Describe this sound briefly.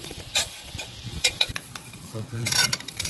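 Metal ladle clinking and scraping against a metal cooking pot as food is scooped out.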